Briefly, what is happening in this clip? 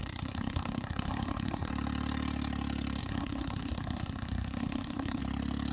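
Farmtrac 60 tractor's diesel engine running steadily under load while pulling a tined cultivator through the soil. Its note dips and recovers a couple of times.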